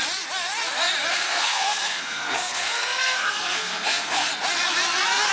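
Several 1/8-scale nitro RC buggy engines buzzing around the track, overlapping, their high whines rising and falling as the cars throttle up on the straights and back off into the corners.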